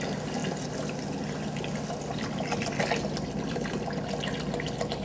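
Chicken stock poured in a steady stream from a plastic container into a stainless-steel Dutch oven of vegetables and chicken, splashing as the pot fills.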